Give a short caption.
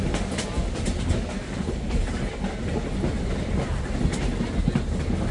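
Vintage passenger coach rolling along the track: a steady low rumble with wheels clicking over the rail joints.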